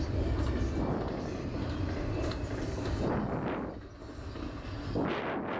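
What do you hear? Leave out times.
Double-stack container freight train rolling past, a steady heavy rumble with wheels clattering on the rails.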